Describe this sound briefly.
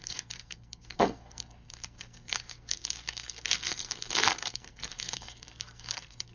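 Foil wrapper of a 2020 Panini Elements football card pack being torn open and crinkled by hand, in several bursts of crackling with a few sharp clicks from the cards being handled.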